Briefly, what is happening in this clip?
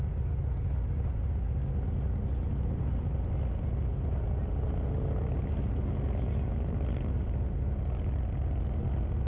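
Touring motorcycle riding at road speed: heavy wind rumble on the microphone over the steady engine.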